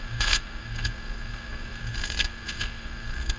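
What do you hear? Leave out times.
Camera shutter clicks: about ten short, sharp clicks spaced irregularly, over a steady low hum.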